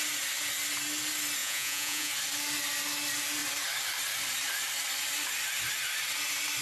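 Electric pepper mill whirring as it grinds pepper and coriander over sliced tomatoes. It is a steady motor hum with a grinding hiss, with brief breaks as it is tilted.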